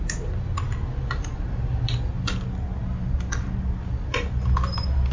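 Computer keyboard being typed on: scattered, irregular single keystrokes over a low steady hum.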